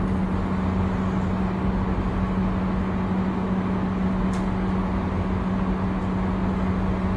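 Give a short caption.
Inside a moving MÁV InterCity passenger coach: the steady rumble of wheels on the track under a constant low hum.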